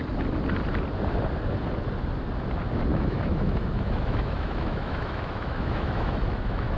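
Heavy, steady wind buffeting the microphone of a rider on a moving e-bike, a dense low rumble without any clear tone.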